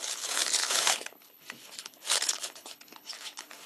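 Crinkling and rustling of a storage bag and its packaging being handled while a lantern pole kit is pulled out. It is dense for about two seconds, then breaks into a few separate rustles.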